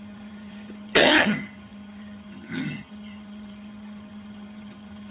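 A man clears his throat with a sharp cough about a second in, then makes a shorter, softer throat sound a second later, over a steady electrical hum.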